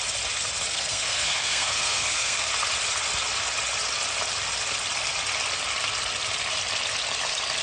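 Raw chicken strips sizzling in hot oil in a steel kadhai just after going into the pan: a steady, loud frying hiss.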